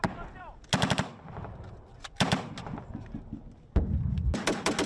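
Automatic weapon fire in three short bursts, the last and longest lasting about a second, with echoes rolling between the bursts.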